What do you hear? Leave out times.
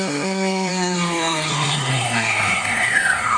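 Small brushless RC motor spinning an 8x4 propeller, whining steadily at a current draw just under 3 amps.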